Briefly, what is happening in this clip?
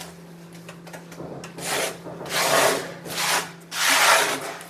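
Notched steel trowel scraping and combing tile adhesive over a concrete floor in repeated strokes.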